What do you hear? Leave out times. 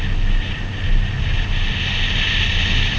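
A car driving at low speed, heard from a hood-mounted camera: steady low wind rumble and road noise on the outside microphone.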